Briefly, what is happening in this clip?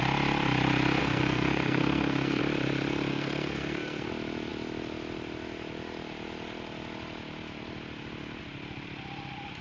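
Trail motorcycle engine running under throttle as it climbs.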